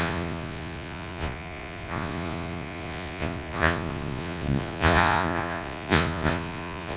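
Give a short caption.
Automatic HVAC duct production line for galvanized sheet steel running: a steady machine hum with a few held tones.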